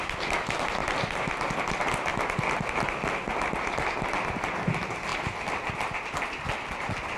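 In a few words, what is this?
audience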